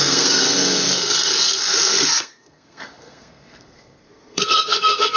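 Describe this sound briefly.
Metalworking on a steel gas-cylinder shell: a cordless drill boring out spot welds.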